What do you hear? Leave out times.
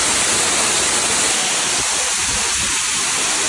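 Steady rush of water from Miin Falls, a tall waterfall pouring down a rock face into a pool.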